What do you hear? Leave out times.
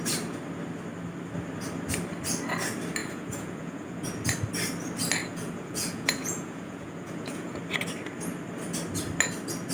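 Metal spoon stirring and scooping saucy chilli chicken in a ceramic bowl.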